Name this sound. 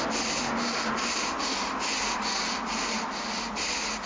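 rasping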